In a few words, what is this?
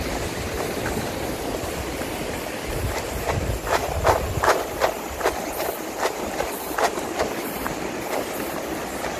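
footsteps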